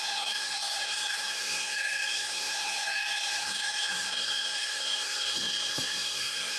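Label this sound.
router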